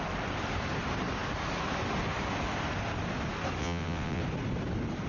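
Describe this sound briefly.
W-class tram running past on street track amid road traffic, a steady noise with a strong low end.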